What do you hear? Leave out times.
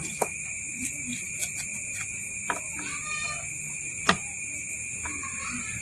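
A handful of sharp clicks and taps from hands working a taped transformer coil bobbin on a winding jig, over a steady high-pitched whine.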